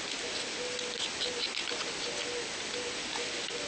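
Small clicks and scratches of a thin steel knife blade working against the plastic body and spring wire terminals of a power-drill trigger switch, pushing the terminal's retaining plate aside to release a wire. Most of the clicks come between about one and two seconds in, with one more near the end.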